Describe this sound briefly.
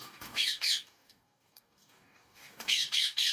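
Green Indian ringneck parakeets squawking in their cage.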